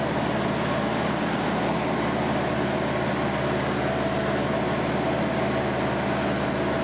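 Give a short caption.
The twin Pratt & Whitney R-985 radial engines and propellers of a Beechcraft C-45 Expeditor (Beech 18) droning steadily, heard inside the cabin on the descent to the runway.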